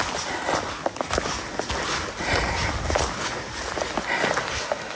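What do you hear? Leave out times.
Hikers' footsteps on a dirt and rock forest trail: irregular scuffing and crunching with scattered sharp clicks.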